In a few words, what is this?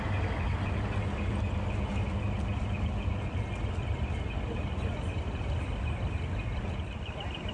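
truck engine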